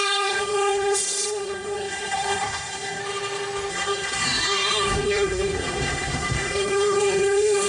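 Spindles of a multi-head CNC router whining steadily at one high pitch while their bits carve wood panels. A rougher, lower cutting noise comes in under the whine about halfway through.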